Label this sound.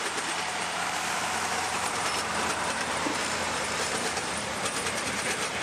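tractor engine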